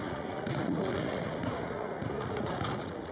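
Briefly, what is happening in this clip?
A basketball being dribbled on a hardwood gym floor, with repeated bounces, amid people talking.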